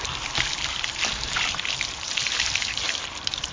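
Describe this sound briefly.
Water spraying from a garden hose nozzle and splashing onto a dog's wet fur and the concrete beneath: a steady hiss full of small spatters.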